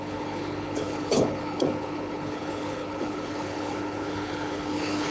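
Steel steering-box parts being handled as a bearing race is fitted onto a tractor steering column shaft: a couple of sharp metal clicks about a second in, over a steady hum.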